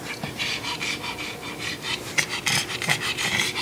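A pug panting close by in quick, even breaths, about three to four a second.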